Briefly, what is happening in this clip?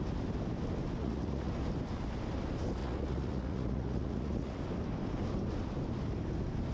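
Steady wind noise on the microphone over road and traffic noise from a car driving along city streets.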